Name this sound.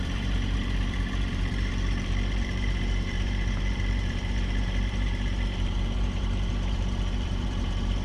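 tractor engine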